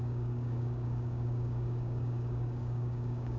Sound effects > Objects / House appliances
Garage door in distance at interior perspective.